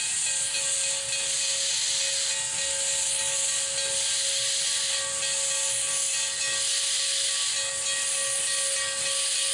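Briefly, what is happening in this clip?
Small 0-6-0 steam locomotive starting off slowly.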